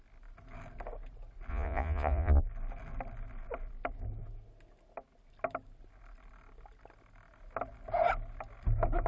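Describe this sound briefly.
Underwater swimming noise of a spearfisherman.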